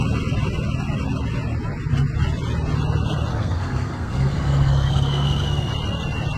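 Heavy-haul truck's diesel engine running steadily as it slowly pulls a loaded multi-axle trailer: a continuous low drone that grows a little stronger about two-thirds of the way through.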